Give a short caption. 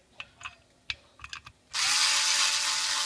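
Light clicks and taps of tools being handled.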